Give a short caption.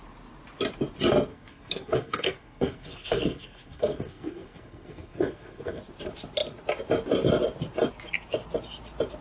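Sheets of sketchbook paper being handled and shifted.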